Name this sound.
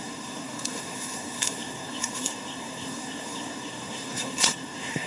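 spray can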